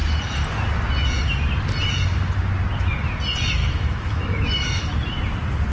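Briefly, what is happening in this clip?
Outdoor background of a steady low rumble with small birds chirping.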